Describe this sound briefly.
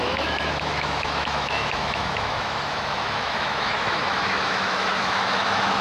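Open-air ambience of a soccer match: distant voices of players and spectators calling across the field.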